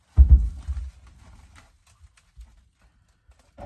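A heavy thump about half a second in as the plastic-wrapped Suzuki DR-Z400 motorcycle frame is set down on a metal-topped workbench, followed by a few lighter knocks. After that comes faint rustling of its plastic wrapping and a small knock near the end.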